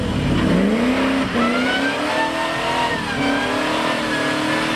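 Off-road 4x4's engine revving hard, its pitch climbing over about the first second and a half and then held high with small rises and dips.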